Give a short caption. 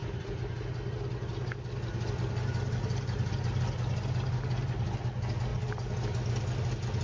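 1971 GMC half-ton pickup's 350 cubic-inch V8, breathing through dual exhaust, idling steadily.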